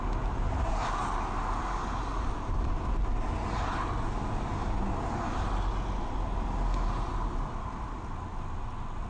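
Car driving in city traffic, heard from inside the cabin through a dashcam: a steady low rumble of engine and road noise, with two brief swells of noise about a half and three and a half seconds in. The noise eases a little near the end as the car slows.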